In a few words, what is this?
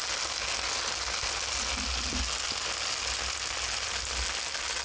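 frying food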